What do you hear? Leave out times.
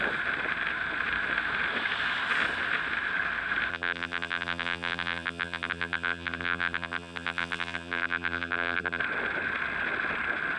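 Steady rushing wind and tyre noise from riding a bicycle on a wet road, picked up by an action camera's microphone.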